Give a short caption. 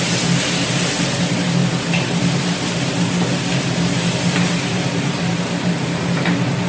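King oyster mushroom slices sizzling in a carbon-steel wok over high heat, turned with a wooden spatula that scrapes the pan a few times, over a steady low hum.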